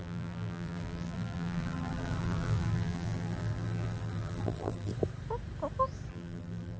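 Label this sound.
chicken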